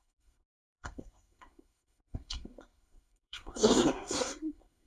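Close-up mouth sounds of a man chewing a mouthful of rice and smoked pork. There are a few short wet clicks, then a louder second of smacking chewing about three and a half seconds in.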